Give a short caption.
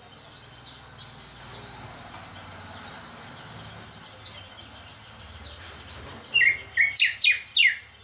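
Male greater green leafbird (cucak ijo) singing in three bursts of quick, sharp whistled notes.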